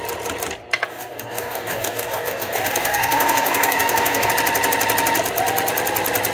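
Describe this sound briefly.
Electric sewing machine stitching a straight seam through fabric and a paper foundation: it starts slowly.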